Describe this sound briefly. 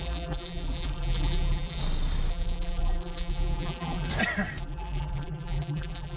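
Steady engine hum and road noise of a car driving along a busy road, heard from inside the vehicle, with traffic passing.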